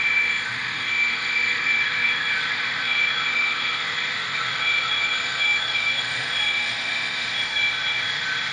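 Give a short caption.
ESU sound decoders in N scale Atlas GP39-2 and Intermountain SD40-2 model locomotives playing EMD diesel engine sound through their small speakers as the consist runs.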